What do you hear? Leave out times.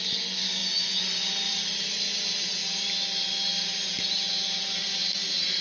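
Electric motors and propellers of a scratch-built quadcopter hovering: a steady whirring hum whose pitch wavers as the motor speeds keep adjusting. A few short high chirps sound over it.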